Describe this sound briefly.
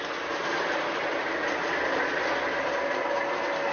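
A Lionel Lion Chief Plus 2.0 Santa Fe Doodlebug model's onboard sound system plays a steady, clanking railcar engine run, over the model rolling on three-rail track.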